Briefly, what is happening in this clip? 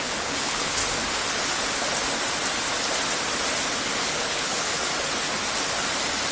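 Steady rain falling: an even hiss with a few louder drops here and there.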